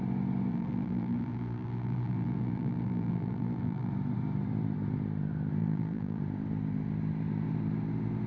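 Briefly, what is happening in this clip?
Triumph Speed Triple 1200 RS inline-triple engine on its standard exhaust, running steadily while riding, its pitch rising and falling gently with the throttle. It is heard from a microphone inside the rider's helmet.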